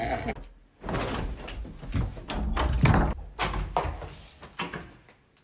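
A man laughing for a moment, then a rapid, irregular run of loud bangs and thumps from wardrobe doors being slammed and banged, stopping about a second before the end.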